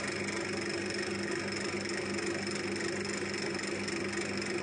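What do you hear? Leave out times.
Wood lathe running steadily with a constant hum and a faint high whine, spinning a sycamore rolling pin while it is finished by hand with an abrasive cloth.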